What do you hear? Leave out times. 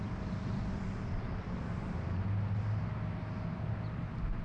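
Steady outdoor background rumble with a faint constant hum and no distinct events.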